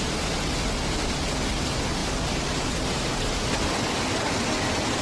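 Waterfall pouring close by: a steady, even rushing noise with no breaks or changes.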